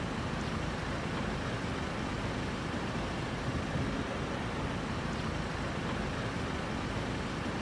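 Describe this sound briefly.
Steady city street traffic noise: vehicle engines and road sound blended into an even, unbroken background with no single standout event.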